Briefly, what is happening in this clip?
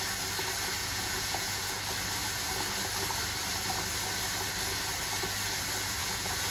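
Miele WS 5405 washing machine taking in water: a steady hiss of water rushing in through the inlet to fill the drum.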